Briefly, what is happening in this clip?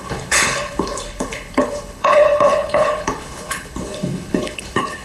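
Wooden spoon knocking and scraping against a non-stick frying pan as a thick yogurt-chicken sauce is worked out into a glass baking dish: an uneven string of knocks with a short ring.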